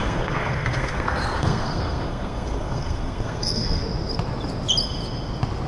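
Basketball game on an indoor court: the ball bouncing on the floor now and then, and a few short high-pitched sneaker squeaks in the second half, over the hall's background noise.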